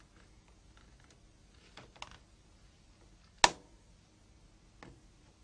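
Plastic snap clips of a Nokia 6600's front cover clicking loose as a plastic pry tool is worked along the seam: scattered faint ticks and a few clicks, then one sharp snap about three and a half seconds in and a softer click near the end.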